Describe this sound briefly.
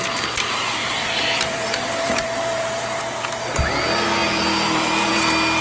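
Hart stick vacuum running steadily with a constant motor whine while its bare wand sucks white powder out of carpet.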